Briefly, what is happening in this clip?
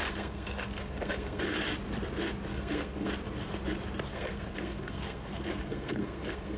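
Crunchy white chunks of frost and shaved ice being bitten and chewed: an irregular run of crisp crunches and crackles close to the mouth.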